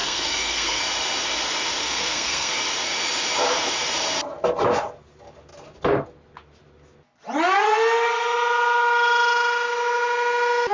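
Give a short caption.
Metabo KGS mitre saw running and cutting through wood strips in two long stretches, with scattered clicks and knocks of handling in between.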